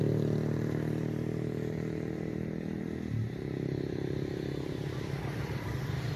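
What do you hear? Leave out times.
Airliner jet engines.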